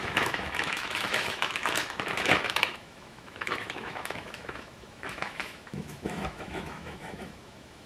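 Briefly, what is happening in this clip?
Kitchen knife chopping on a wooden cutting board.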